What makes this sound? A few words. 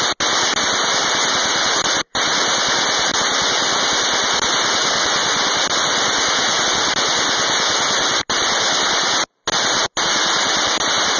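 static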